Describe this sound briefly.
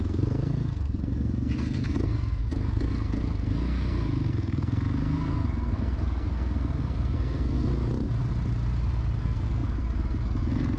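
Enduro motorcycle engine running steadily, its pitch rising and falling a little with the throttle.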